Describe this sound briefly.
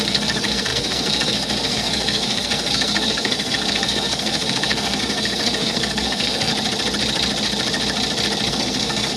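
South Bend lathe running steadily, its chuck spinning a 5/8-inch end mill that is cutting a 45-degree V-groove into a block clamped on an angle plate on the cross slide. The spindle speed is one the machinist thinks might be a bit slow for this end mill.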